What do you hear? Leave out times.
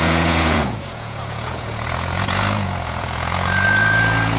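Engine of a custom-built 4x4 trial buggy labouring as it crawls over rocks, its revs rising and falling in repeated bursts between lower running.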